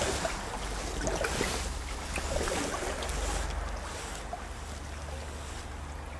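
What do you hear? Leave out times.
Small stream flowing past, with a steady low wind rumble on the microphone.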